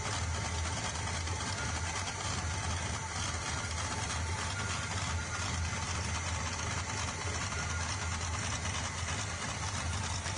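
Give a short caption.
1983 Camaro Z28's carbureted 305 V8 idling steadily with the air cleaner off, on its first run after sitting seized for 28 years.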